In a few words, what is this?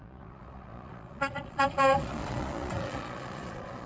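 truck air horn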